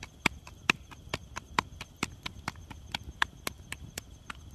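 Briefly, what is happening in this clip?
Roti dough patted and slapped between the palms to shape a flatbread by hand without a rolling pin.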